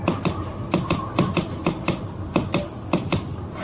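Push buttons on the front panel of a handheld fish camera monitor being pressed: six quick double clicks, press and release, roughly half a second apart.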